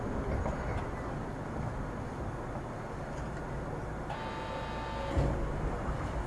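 Onboard running sound of an Astram Line 6000 series rubber-tyred automated guideway car with thyristor armature chopper control: a steady rumble of the car in motion. About four seconds in, a high whine of several tones sounds for about a second, followed by a thump.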